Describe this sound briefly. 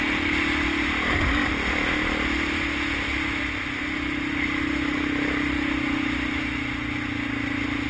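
Honda 400EX quad's single-cylinder four-stroke engine running at a steady pace on a dirt trail, with a few sharp knocks along the way.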